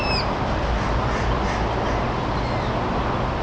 Dubelohstraße, Paderborn, Deutschland - Fischteiche ueber Wasser
Mayor Franz-Georg
when you imagined
this place
over a hundred years ago
as the favourite walk
of the people
and the adornment
of the town
did you forehear
the noise of the cars
and the trains
even deep down
in the lake?
What are the swans
the geese and the ducks
dreaming about?
What were you doing
up there in the elm
and what did you hear
when you fell?
Can you hear me?